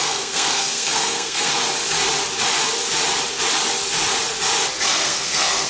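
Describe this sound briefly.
Narrow-gauge steam locomotive standing in steam.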